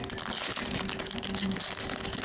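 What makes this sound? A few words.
card pack wrapper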